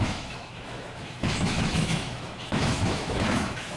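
Gloved punches landing during sparring: irregular sharp thuds and slaps, several hits a second or so apart.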